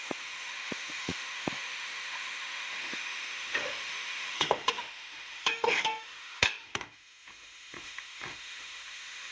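Vegetables and meat frying in tomato paste in a metal pot, with a steady sizzle. From about three and a half seconds in, a metal spoon stirs and scrapes against the pot with a run of sharp clinks, and the sizzle softens about six and a half seconds in.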